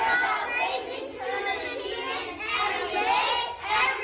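A class of young children singing together in unison, many voices at once.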